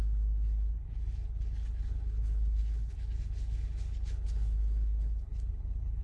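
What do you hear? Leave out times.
Citroën XM engine just started and running, a steady low rumble.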